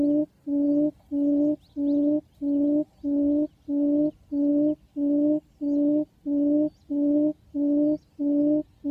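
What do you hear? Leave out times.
Barred buttonquail (cút đồng) call used as a lure for the trap.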